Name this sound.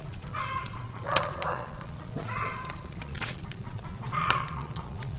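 chicken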